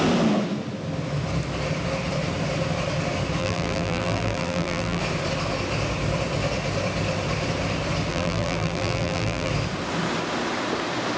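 Small-block Ford 427 Windsor stroker V8 on an engine dyno, its revs falling away quickly at the end of a wide-open-throttle pull, then settling into a steady idle.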